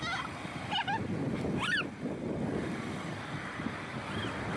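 Wind rushing over the microphone of a moving motorcycle, with its engine running underneath. Three short, curving calls of a blue-and-yellow macaw sound in the first two seconds, and a faint one later.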